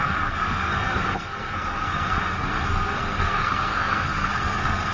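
Sport motorcycle at speed, heard from a camera on the rider: steady engine and wind noise, with a brief dip about a second in.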